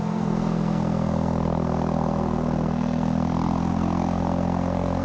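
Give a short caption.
Honda Grom's single-cylinder 125 cc four-stroke engine running at a steady cruising speed, its pitch drifting a little.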